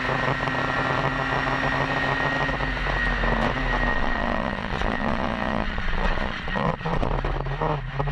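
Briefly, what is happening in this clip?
In-car sound of a Citroën C2 R2 Max rally car's 1.6-litre four-cylinder engine at full throttle.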